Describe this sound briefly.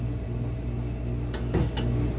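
Metal spatula clinking against a stainless steel bowl and the steel plow-disc wok while the last pieces of cabbage are knocked off.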